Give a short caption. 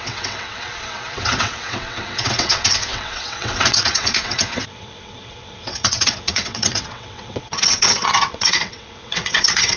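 K'nex ball machine running: small balls clicking and clattering through plastic tracks and lift pieces in irregular clusters.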